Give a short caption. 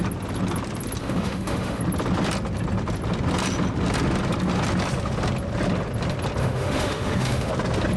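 Cabin noise of a 4x4 driving on a rough dirt track: a steady engine and tyre rumble with frequent rattles and knocks from the bumpy ground.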